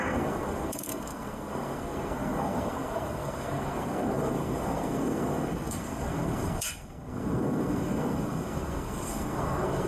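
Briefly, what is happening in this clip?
Small birds chirping in three short flurries.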